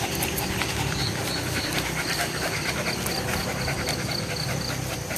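A dog panting steadily.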